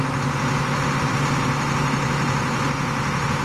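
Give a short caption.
International 4300 truck's diesel engine running at a steady speed.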